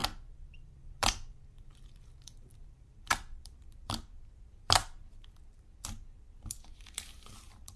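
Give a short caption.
Soft slime being pressed, kneaded and stretched by hand, making crackling and popping sounds.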